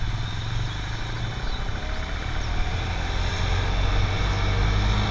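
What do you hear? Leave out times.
Sport motorcycle's engine running as the bike rides along.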